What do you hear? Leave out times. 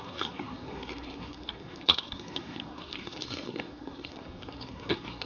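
A person biting and chewing sauce-coated fried chicken, with irregular wet smacks and sharp clicks of the mouth and food.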